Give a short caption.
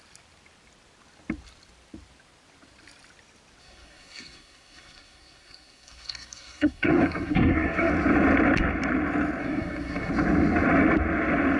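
Kayak paddle strokes in creek water.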